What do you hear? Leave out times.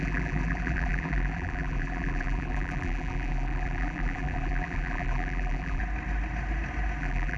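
Kubota 54-inch zero-turn ride-on mower running steadily while mowing a grassy hillside, its engine note holding even with a heavy low rumble underneath.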